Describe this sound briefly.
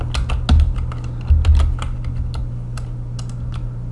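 Computer keyboard typing.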